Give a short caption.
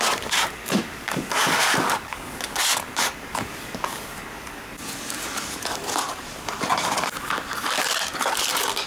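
Close-up handling of paper and cardboard: irregular crinkles and rustles of paper truffle cups and a cardboard gift box, with scrapes as the box slides into its paper sleeve.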